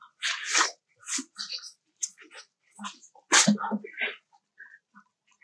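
Macaque monkeys making short, irregular calls and squeaks, mixed with brief scuffles in dry leaves on the ground.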